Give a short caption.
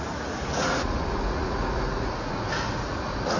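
Food-factory production machinery running: automatic packaging machines and conveyors make a steady mechanical din.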